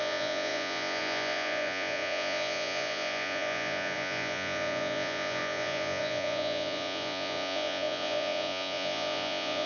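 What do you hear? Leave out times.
CNC router spindle running steadily with a constant whine as its bit carves a wooden door panel, over a hiss of wood being cut away.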